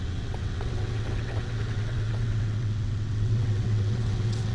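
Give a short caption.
Kubota KX040-4 mini excavator's diesel engine running steadily as it works a big rock and brush.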